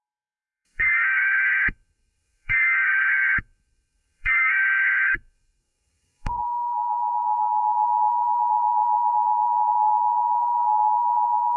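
Emergency Alert System tones: three one-second bursts of SAME header data, about a second apart, then the steady two-tone EAS attention signal, which starts about six and a half seconds in and holds.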